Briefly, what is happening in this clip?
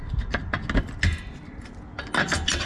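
Metal clinks and rattles of a Toyota Hilux's rear drum brake hardware, the shoe springs and hold-down parts, being worked loose with pliers.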